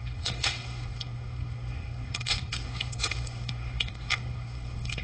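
Sharp clicks and taps of CR123A batteries being set into the battery compartment of a Steiner MK3 weapon light and the compartment door being handled: a close pair of clicks about half a second in, then a few more scattered ones, the loudest near the middle.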